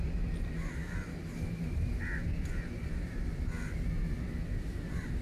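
Crows cawing several times in short calls, over a steady low rumble.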